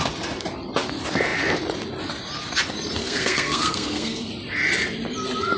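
Fancy pigeons cooing low, with a sharp wing clap at the start and a few more sharp clicks. Another bird gives three short calls in the background.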